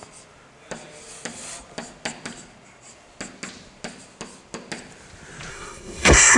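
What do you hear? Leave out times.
Stylus writing by hand on an interactive screen: a run of faint short taps and scratchy strokes as a line of code is written out.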